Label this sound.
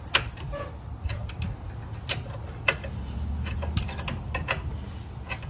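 spring compressor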